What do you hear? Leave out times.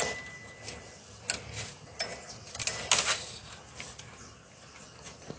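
Scattered metallic clicks, clinks and rustling of hands and hand tools working at the power-steering pump's belt and pulley, with no engine running.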